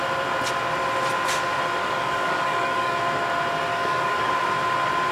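Fortworth CS-VBM-5VL bed-type milling machine running at a steady speed: an even mechanical hum with a steady high whine that holds one pitch.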